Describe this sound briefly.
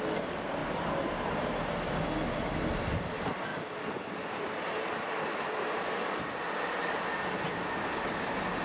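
A train moving, a steady loud rumble with faint whining tones over it.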